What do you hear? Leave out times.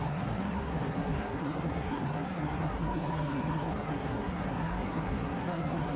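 Steady drone of a paint spray booth's ventilation fans running, with a faint hum.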